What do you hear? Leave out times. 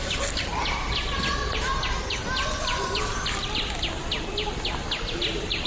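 A bird calling steadily in the trees.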